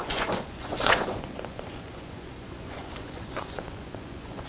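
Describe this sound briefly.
Paper pages of a printed instruction manual being turned by hand, in three bursts of page rustling.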